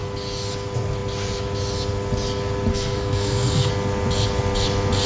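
Marker pen drawing on a whiteboard: a quick string of short strokes of the tip across the board, faint, over a steady low hum.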